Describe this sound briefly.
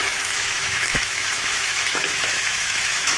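Potato, chickpea and cauliflower sabzi sizzling steadily as it fries in masala in a pan.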